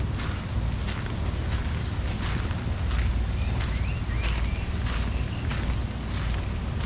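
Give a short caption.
Footsteps of a person walking along a garden path, irregular steps over a steady low rumble.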